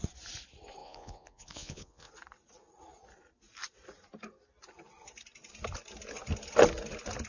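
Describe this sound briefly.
Bicycle ride down a dirt forest singletrack, heard from the bike.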